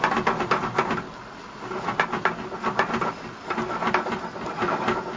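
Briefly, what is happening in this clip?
Cream pasta sauce boiling hard in a frying pan over a gas burner.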